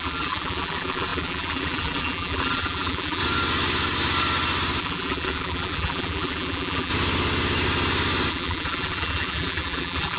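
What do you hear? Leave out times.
Vertical band-saw mill running with a constant drone while a log is fed through the blade and ripped into planks.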